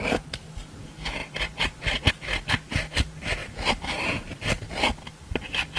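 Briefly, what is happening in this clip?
Pen tip scraping and crushing pressed eyeshadow powder in a plastic palette.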